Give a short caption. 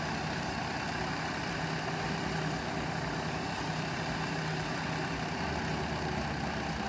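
Tractor engine running steadily, driving a wheat thresher through its shaft as wheat sheaves are fed in.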